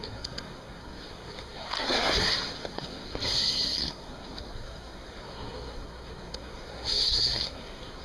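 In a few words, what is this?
water splash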